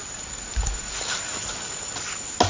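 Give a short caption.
Cleaver chopping raw chicken on a round wooden chopping block.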